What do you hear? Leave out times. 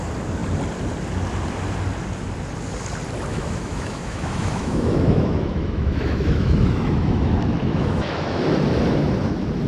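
Small sea waves breaking and washing over a pebble shore.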